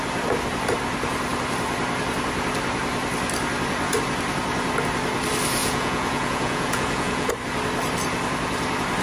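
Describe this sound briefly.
Meat cleaver chopping chicken on a thick wooden chopping block.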